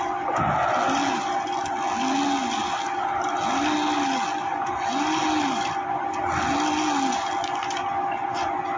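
Regula 701 cuckoo clock movement running its hour cycle: a sharp clack about half a second in as the train is released, then five separate rising-and-falling whirs about a second and a half apart as it cuckoos the hour, over a faint steady hum.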